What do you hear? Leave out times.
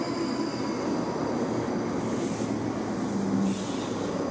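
South Western Railway electric trains: a Class 707 hums steadily on the far track.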